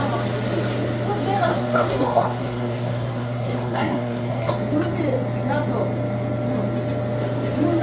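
Electric food grinder's motor running with a steady low hum and a thin steady whine above it, while pear, apple and radish are fed through it; women talking over the machine.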